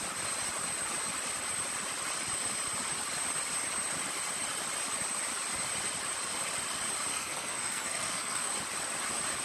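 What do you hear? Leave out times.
A machine running steadily: an even rushing hiss with a constant high-pitched whine over it, unchanging throughout.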